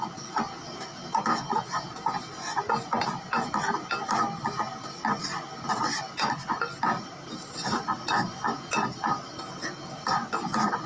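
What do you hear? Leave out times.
Wooden spatula scraping and knocking against the bottom and sides of a metal pot while stirring flour into melted butter for a gravy roux: a quick, uneven run of scrapes and taps.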